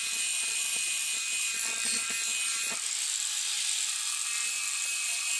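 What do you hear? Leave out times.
Electric angle grinder running at speed with an abrasive disc grinding a steel scissor blade, a steady high motor whine with grinding noise that swells and eases as the blade is pressed against the disc.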